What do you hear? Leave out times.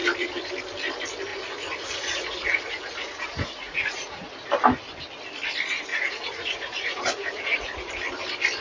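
Metal ladle and fine mesh strainer clinking and tapping against a stainless-steel soup pot while foam is skimmed off simmering sour soup, a few light clinks scattered over a low steady background.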